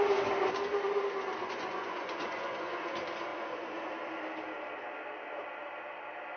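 O scale model train of CTA 'L' cars running on the elevated track and slowing to a stop, its motor whine sinking slightly and fading out about four and a half seconds in, with light clicking of wheels and mechanism early on.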